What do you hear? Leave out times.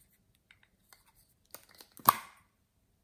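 Plastic clicks and knocks as a small plastic case is opened and handled.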